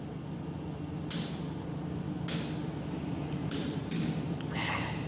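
About six sharp taps against an interactive whiteboard's screen as the toolbar is pressed, spaced unevenly over a few seconds, with a steady low hum underneath.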